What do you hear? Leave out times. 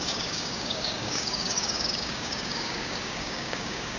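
Small birds chirping in short, high twitters and quick trills over a faint steady background hiss.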